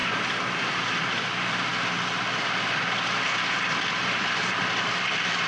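Renault 8014 tractor's diesel engine running steadily as it pulls a New Holland 285 small square baler working along a windrow of hay.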